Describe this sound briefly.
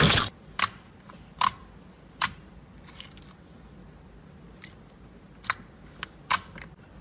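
Slime being handled.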